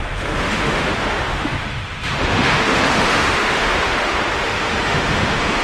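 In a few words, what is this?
waves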